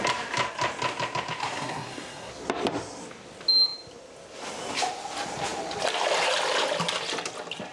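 Water running and splashing as cream separator parts are washed and rinsed, with short clinks and clatters of the parts being handled.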